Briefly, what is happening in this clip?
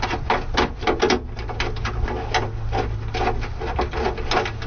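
Plastic fender-well liner and its bolt being worked into place by hand: a long run of irregular clicks, knocks and rubbing over a steady low hum.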